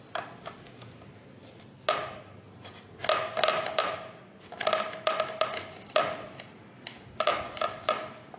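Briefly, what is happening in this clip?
Serrated kitchen knife cutting and scraping through a bitter gourd on a wooden cutting board, in short bursts of quick strokes with a ringing edge.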